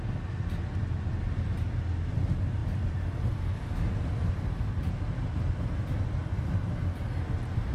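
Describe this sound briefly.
Steady road and engine noise inside the cabin of a car moving at highway speed, an even noise that is mostly low in pitch.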